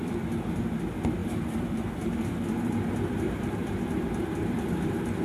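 Steady low background hum and rumble, unchanging throughout.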